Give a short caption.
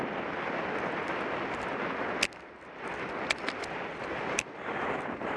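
Wind rushing over a bicycle-mounted camera's microphone with tyre and road noise as the bike rides, plus scattered sharp clicks and rattles.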